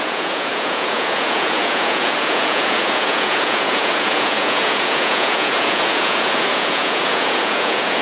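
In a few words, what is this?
river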